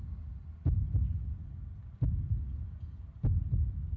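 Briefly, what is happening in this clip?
Soundtrack of deep, heartbeat-like thuds over a steady low rumble.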